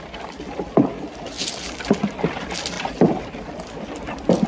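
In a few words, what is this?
footsteps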